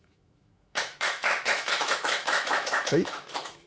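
A small group applauding, a quick, dense patter of hand claps that starts about a second in and lasts nearly three seconds.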